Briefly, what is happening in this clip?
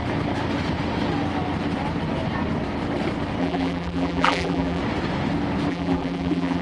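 Running noise inside a 12-series passenger coach on the move: a steady rumble of wheels on rail over a constant hum from the coach's diesel generator engine.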